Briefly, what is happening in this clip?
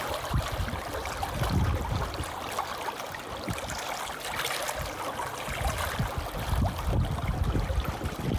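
Small sea waves lapping and splashing against shore rocks, a steady wash of water.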